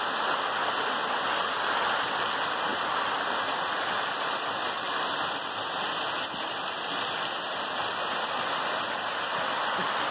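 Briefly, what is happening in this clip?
Thin streams of a partly frozen waterfall falling from an icicle-hung ledge and splashing onto a mound of ice and snow below, a steady hiss of spattering water.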